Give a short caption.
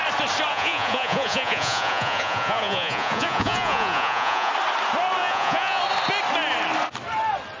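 Basketball arena game sound: a steady crowd roar with sneakers squeaking on the hardwood and the ball bouncing during live play.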